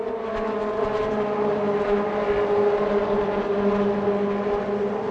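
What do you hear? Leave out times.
A pack of Formula Renault 2.0 single-seaters racing, their four-cylinder engines revving high with the pitch rising and falling as they accelerate, change gear and pass.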